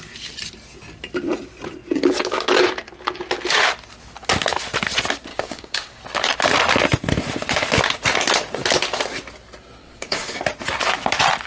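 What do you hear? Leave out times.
Crinkling of a coffee bag being handled, with sharp clicks and taps.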